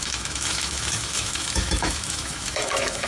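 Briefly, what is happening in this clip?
Beaten egg, potato and cheese mixture sizzling as it goes into a hot oiled frying pan.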